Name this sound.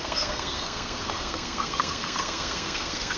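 pouring liquid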